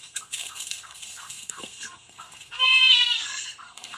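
A goat bleating once, a single loud wavering call about a second long, a little before three seconds in.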